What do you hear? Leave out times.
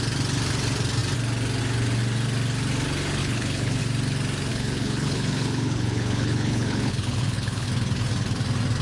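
Outrigger bangka boat's engine running steadily with a low hum, over a constant hiss of wind and water.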